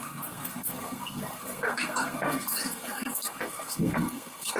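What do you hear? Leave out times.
Metal spoon tapping, clinking and scraping against the pot while dross is skimmed off molten battery lead, a steady run of light irregular clicks.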